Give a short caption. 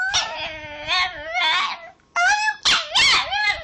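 Chihuahua 'talking'.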